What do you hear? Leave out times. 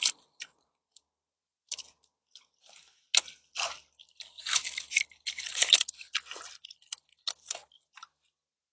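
Mussel shells crunching and clattering in irregular bursts as they are gathered by hand into a bag.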